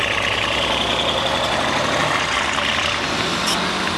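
Mercedes S63 AMG's twin-turbo V8 running loud through an HMS aftermarket exhaust as the car drives away.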